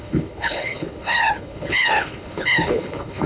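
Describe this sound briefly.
Oriental kittens mewing.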